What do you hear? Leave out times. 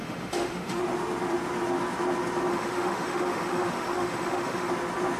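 Valve seat cutting machine (Serdi) spinning a multi-angle cutter into a new valve seat in a Pontiac 455 cylinder head: a steady, rhythmic grinding cut with a steady ringing tone.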